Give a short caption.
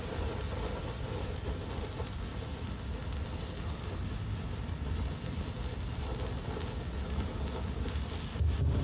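Homemade white flare of potassium nitrate, sulfur and flake aluminium burning steadily with a sizzling hiss and fine crackle.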